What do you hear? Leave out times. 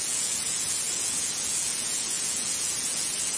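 Small waterfall splashing steadily into a pool: a constant rushing hiss, strongest in the high register, with no change in level.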